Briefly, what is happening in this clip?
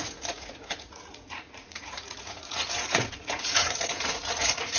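Crinkling and rustling, dense with small clicks and taps, as something is handled by hand.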